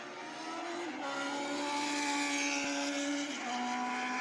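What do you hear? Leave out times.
Single-seater racing car engine running at high revs on the circuit.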